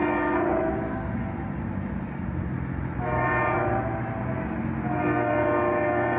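Air horn of a Union Pacific GE C44AC diesel locomotive sounding the end of the grade-crossing signal: a long blast ending about half a second in, a short blast near the middle, then a long blast from about four and a half seconds in.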